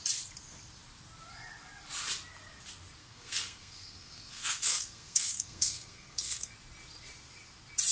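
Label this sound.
aerosol spray can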